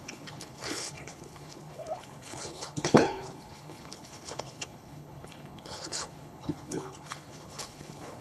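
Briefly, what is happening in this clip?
Close-miked eating sounds of someone biting and chewing sheep head meat.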